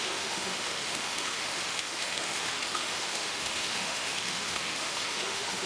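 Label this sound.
rain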